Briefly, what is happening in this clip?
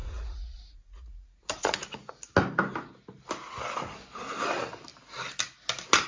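Hands handling a small wooden presentation box and its clear sliding lid: irregular clicks, knocks and scrapes of wood and lid being moved.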